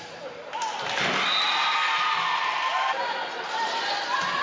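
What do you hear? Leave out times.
Live volleyball game sound in a gymnasium: many voices shouting and cheering, with sharp smacks of the ball being hit and landing.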